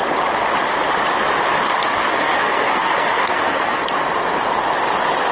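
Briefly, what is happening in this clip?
Fast river current rushing over and around rocks, a steady, unbroken rush of water; the river is running high and fast after heavy rain.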